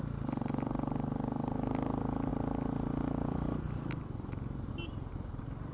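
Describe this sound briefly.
Royal Enfield Bullet's single-cylinder engine running while riding, heard from the rider's seat.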